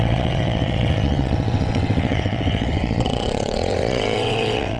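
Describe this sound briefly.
ATV engine running under load.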